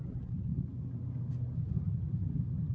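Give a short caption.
A steady low engine drone with a constant hum, mixed with rushing wind noise.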